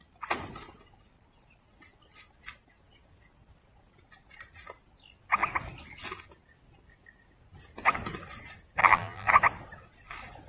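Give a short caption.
Yellow-vented bulbuls at the nest giving several short bursts of soft, rapid chattering calls.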